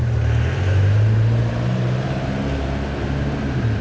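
A van's engine running as it drives past close by in street traffic, a steady low sound whose pitch shifts slightly and which is loudest about a second in.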